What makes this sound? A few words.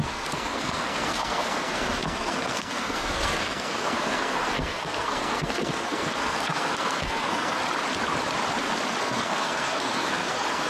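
stream water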